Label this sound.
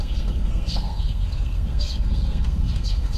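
rooster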